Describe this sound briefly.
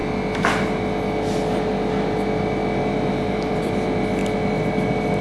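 Steady machine hum made of several constant tones.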